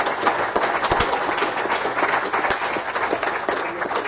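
Audience applauding: many people clapping together in a dense, even patter that tails off near the end.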